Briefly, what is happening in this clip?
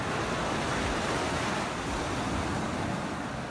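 Baltic Sea surf washing on the shore, with some wind.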